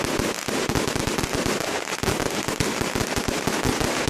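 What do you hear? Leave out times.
Strings of firecrackers going off in a dense, unbroken crackle of rapid bangs, with no let-up.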